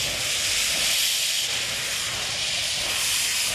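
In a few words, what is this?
steam locomotive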